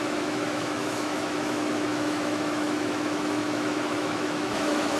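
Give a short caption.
Steady hum and whir of kitchen ventilation.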